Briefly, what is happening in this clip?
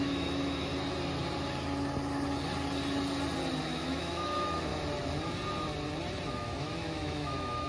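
Liebherr PR 746 crawler dozer's diesel engine working under load as it pushes earth, its pitch rising and falling.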